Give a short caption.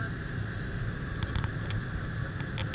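Steady drone of a skydiving jump plane's engine in flight, heard inside the crowded cabin.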